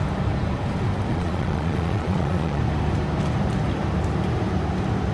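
Steady low rumble of a large diesel engine running, typical of a fire engine at a working vehicle fire, with a few faint sharp crackles on top.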